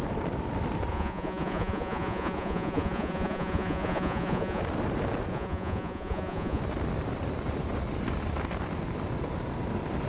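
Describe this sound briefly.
Go-kart engine heard onboard at racing speed, with wind on the microphone.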